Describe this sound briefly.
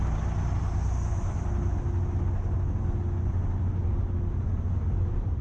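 Heavy truck engine idling with a steady low hum.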